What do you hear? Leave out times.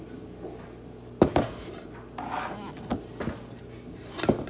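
Kitchen clatter around a black speckled enamel roasting pan.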